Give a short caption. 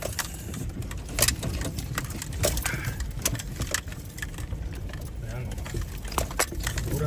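Car driving slowly over a rocky dirt track, heard from inside the cabin: a steady low rumble of engine and tyres with frequent knocks and rattles as the wheels roll over loose stones.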